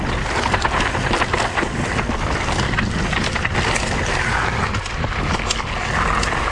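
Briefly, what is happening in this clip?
Wind rushing over the microphone of a mountain bike riding fast down a dry dirt trail, with the tyres running over loose dirt and the bike rattling over the bumps in scattered clicks.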